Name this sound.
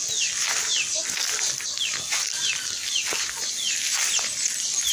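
bird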